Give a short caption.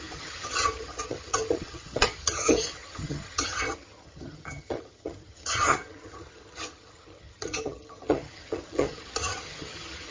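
A metal spoon stirring and turning leafy greens and peas frying in a metal kadai: irregular scrapes and clinks against the pan over a light sizzle.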